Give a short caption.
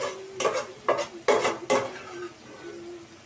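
Minced meat frying in ghee in a pan with a steady sizzle.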